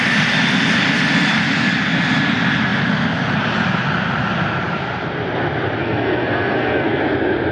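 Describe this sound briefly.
Airliner engines growing louder as the aircraft passes close: a high, steady whine over a deep rumble.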